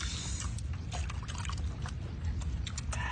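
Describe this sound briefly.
Water sloshing and trickling around people standing chest-deep in a lake, over a low steady rumble, with scattered small clicks and taps throughout.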